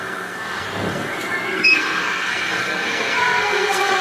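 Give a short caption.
Touchscreen control panel of a modified atmosphere packaging machine beeping at each finger press.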